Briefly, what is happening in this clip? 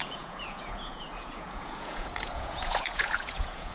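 Rural streamside ambience: a steady wash of wind and flowing water, with songbirds singing at intervals and a few sharp clicks and knocks.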